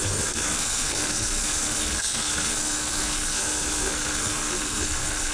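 Sliced onions and garlic frying in oil in a nonstick pan: a steady sizzle, with a few light clicks of the spatula as they are stirred.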